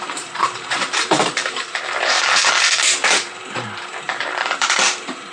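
Plastic toy packaging being pulled and torn open by hand: a run of irregular crinkles and clicks, a rustle in the middle, and two sharp cracks, one about two and a half seconds in and one near the end.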